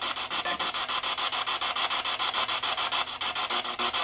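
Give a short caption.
Spirit box sweeping through radio stations: steady loud static chopped into rapid, even pulses.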